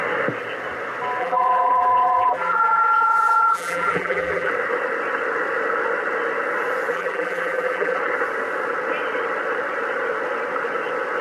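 Hiss from a Kenwood TS-450S shortwave transceiver on upper sideband, tuned to an HF air traffic control frequency. About one and a half seconds in, two steady two-note tone chords of about a second each sound back to back, typical of a SELCAL call from the ground station to alert one aircraft. The receiver hiss then carries on alone.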